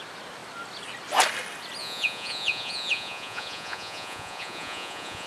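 A single quick swish of a spinning rod whipping through the air on a cast, about a second in. Right after it, a bird gives three high calls that slide downward, with fainter calls of the same kind near the end.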